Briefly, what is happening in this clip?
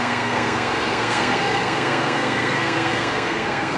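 Farm tractor's diesel engine running at low revs.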